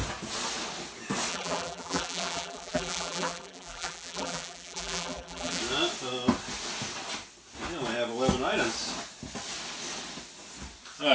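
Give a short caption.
Hands rummaging through a cardboard box of foam packing peanuts: continuous rustling with scattered knocks.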